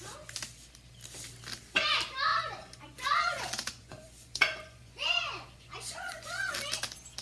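A young child's high voice chattering in short rising-and-falling calls, most of it in the second half, over a steady low hum.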